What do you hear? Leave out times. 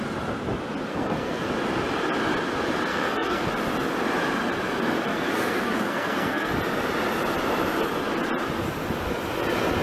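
Container freight train's loaded flat wagons rolling past at close range: a steady loud rumble and clatter of wheels on rail, with some wheel squeal.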